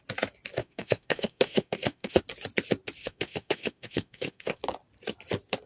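A tarot deck shuffled by hand: a steady run of quick card clicks, about six a second.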